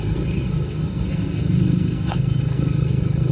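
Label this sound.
monkey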